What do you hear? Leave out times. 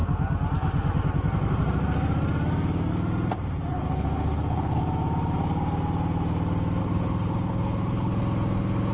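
Motorcycle engine idling with an even pulsing beat.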